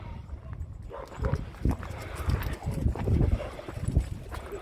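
Footsteps on a loose stony path, an irregular run of scuffs and knocks as several people and a dog walk over the stones.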